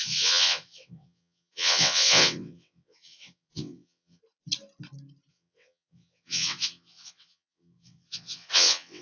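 Plastic stretch wrap and bubble wrap crinkling and tearing as they are pulled off a tumbler, in several short bursts with small crackles between.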